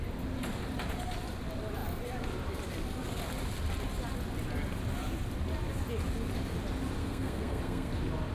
walking in the Station, To the station platform